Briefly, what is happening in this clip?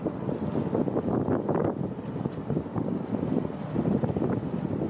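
Wind buffeting the microphone over waterfront ambience: a dense, uneven rustling rumble with frequent small crackles.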